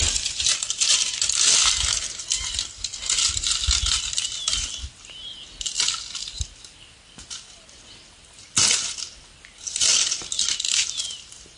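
Dry branches and twigs rustling and scraping as they are handled and dragged over dry grass, with a few sharp snaps of dry wood breaking, the loudest about eight and a half and ten and a half seconds in. A short lull comes about two-thirds of the way through.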